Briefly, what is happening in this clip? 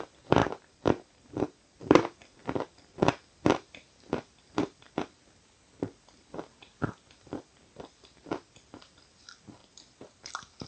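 Close-miked biting and chewing of hard white edible chalk of the 'Giant' variety: a run of sharp crunches as pieces snap off under the teeth, with quieter chewing between.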